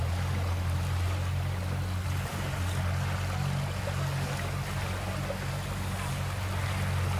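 Outboard motor of an inflatable boat running steadily with a low hum, under the wash of water around the hull.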